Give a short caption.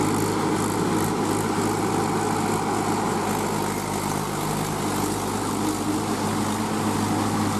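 Mahindra 475 DI tractor's four-cylinder diesel engine running steadily under load as it drives iron cage wheels through flooded paddy mud.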